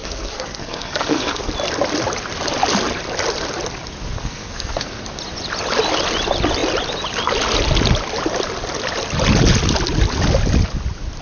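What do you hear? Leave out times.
Shallow river water rippling and splashing, in uneven surges, with gusts of wind rumbling on the microphone.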